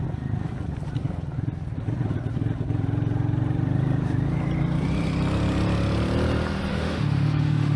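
Motorcycle engine running while riding. The engine pitch climbs through the middle as it revs up, then drops back near the end.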